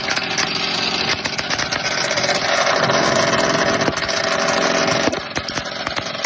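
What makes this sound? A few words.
snowmobile engine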